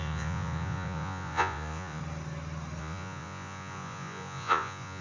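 Metal spatula stirring and scraping cooking bottle gourd pieces in a metal pot, with three sharp knocks of the spatula against the pot, one about one and a half seconds in and two near the end, over a steady low hum.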